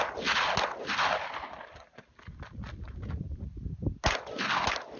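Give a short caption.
Handgun fired in a timed string: about two dozen sharp shots, many in quick pairs and runs.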